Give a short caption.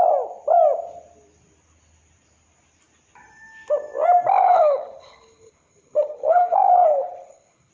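Spotted dove cooing: about nine repeated phrases, each of three or four soft coos, with short pauses between them.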